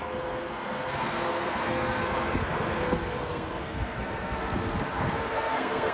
Sound effects > Vehicles
Sun Dec 21 2025 (23)
highway, road, truck